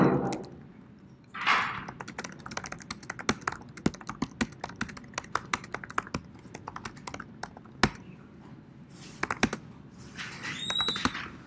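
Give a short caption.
Typing on a computer keyboard: irregular runs of key clicks with short pauses, close to the microphone.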